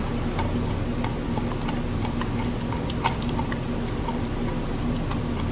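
Dog gnawing on a chew bone: irregular small clicks and crunches of teeth on the bone, a few each second.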